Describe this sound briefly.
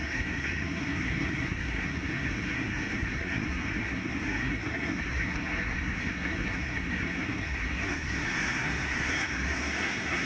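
Factory stock dirt-track race car's engine running hard at racing speed under a steady rush of noise from the camera on the car.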